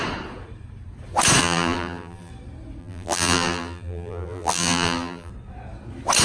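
Golf driver striking balls off a tee: five sharp cracks in quick succession, each followed by a ringing echo in a large indoor hitting bay.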